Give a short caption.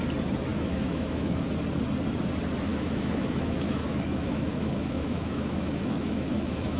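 Steady low outdoor rumble, like distant engine noise or wind, with a constant thin high whine over it and no distinct events.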